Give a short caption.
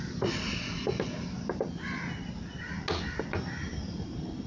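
Sparse sharp clicks and light taps from a plastic bottle being handled and tilted toward a candle.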